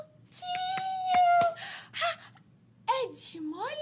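A woman's high, wordless wail, holding one long note for about a second, with a few sharp clicks over it. Near the end her voice dips low and then rises again.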